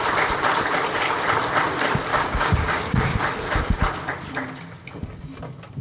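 Small congregation applauding, the clapping thinning out and dying away over about five seconds, with a sharp low thump about two and a half seconds in as the loudest sound.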